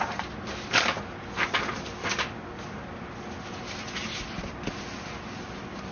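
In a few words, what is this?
paper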